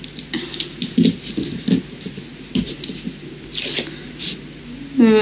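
Craft knife (cutter) lightly scoring the protective paper cover of a diamond-painting canvas, pressed just hard enough to cut the paper: scattered small scratches and sharp clicks, the loudest about a second in.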